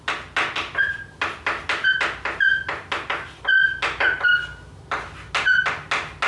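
Chalk writing on a chalkboard: a quick series of tapping, scratching strokes, many ending in a short high squeak.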